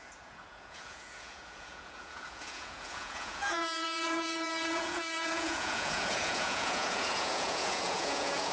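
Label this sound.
passenger train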